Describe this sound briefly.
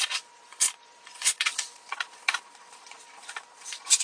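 Woodworking on pine boards: wood scraping and rubbing.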